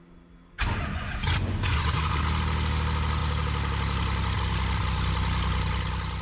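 Jabiru aircraft engine of a Sonex homebuilt airplane starting: it cranks and catches about half a second in, runs rough for a moment, then settles into a steady, loud idle.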